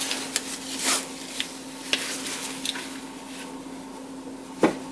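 Canvas tote bag being unpacked by hand: fabric rubbing and rustling with scattered light clicks as items are pulled out, and a soft thump near the end. A faint steady hum runs underneath.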